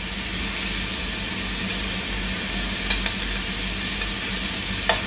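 Ground pork with garlic and onion sizzling steadily in a hot wok as it is sautéed, over a steady low hum, with a few light clicks.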